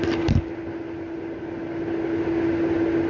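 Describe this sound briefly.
Steady electric hum of a room appliance, holding one constant pitch.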